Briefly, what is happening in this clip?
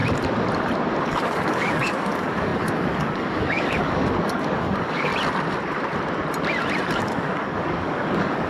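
Steady sea wash and wind noise at the shoreline.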